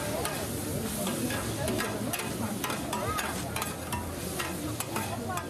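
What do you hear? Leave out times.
Noodles sizzling as they are stir-fried on a large flat street-food pan, with metal spatulas scraping and clicking against the pan many times.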